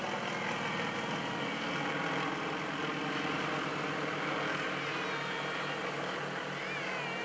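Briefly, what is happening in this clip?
Radial engines of two aerobatic trainers, Yak-52 and Nanchang CJ-6A types, droning loudly and steadily as the pair flies overhead in formation.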